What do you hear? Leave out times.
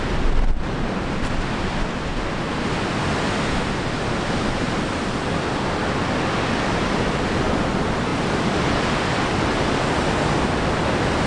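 Ocean surf breaking on rocks, a continuous rush.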